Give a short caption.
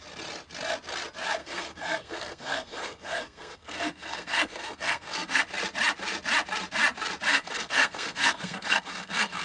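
Handsaw cutting across a thin strip of scrap wood: a knock.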